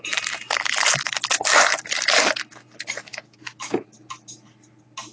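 Crinkling of a foil trading-card pack wrapper being handled for about two seconds, followed by a few light clicks and taps as cards are handled on a table.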